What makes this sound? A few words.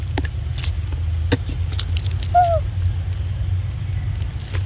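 ambience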